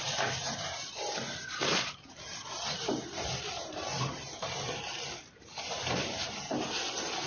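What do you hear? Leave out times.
Scrubbing on a refrigerator door's rubber gasket, an irregular scratchy rubbing with a few short pauses.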